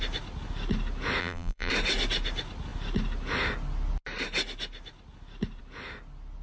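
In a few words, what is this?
puppy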